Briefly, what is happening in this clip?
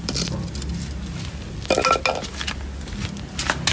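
Scattered clicks and knocks of hand tools being handled on a concrete floor.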